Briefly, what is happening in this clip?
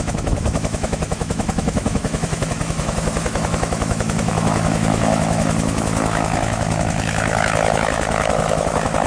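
Bell UH-1 Iroquois (Huey) helicopter running, its turboshaft engine and two-bladed rotor beating in a rapid, even, continuous rhythm.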